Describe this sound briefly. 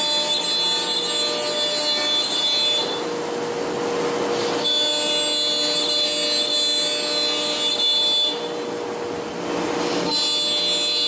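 CNC router spindle whining at a steady high pitch as it cuts pockets into a sheet of board, with the rush of air through its dust-collection hose.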